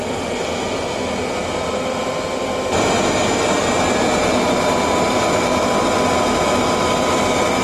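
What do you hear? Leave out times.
Jet aircraft noise in flight: a steady rushing with high whining tones that drift slightly in pitch.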